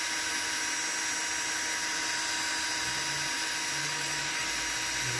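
Electric drill running at a steady speed, its twist bit boring a hole through a metal chain-link fence rail cap, with a steady whine.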